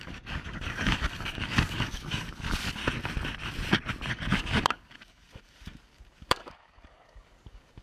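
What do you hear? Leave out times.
Brush branches scraping and rustling against a body-worn camera as the wearer pushes through scrub, a dense rough scratching with many small clicks.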